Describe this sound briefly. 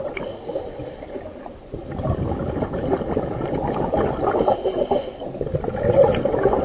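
Scuba diver breathing through a regulator, heard underwater.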